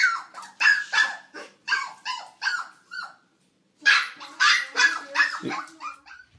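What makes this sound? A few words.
dog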